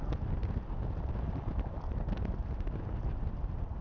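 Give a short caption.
Wind rumbling on the microphone of a camera in a moving car, over the car's road noise on cobblestones.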